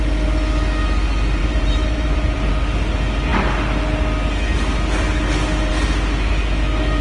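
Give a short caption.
Steady hum of running machinery.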